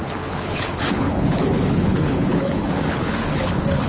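Stock scissor jack being cranked up by its rod handle, giving faint scrapes and clicks, over a low hum that grows a little louder about a second in.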